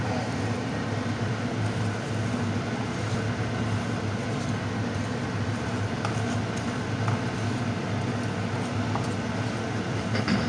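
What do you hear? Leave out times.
A steady mechanical hum, with the light scraping and a few taps of a wooden spatula stirring semolina in a non-stick pan.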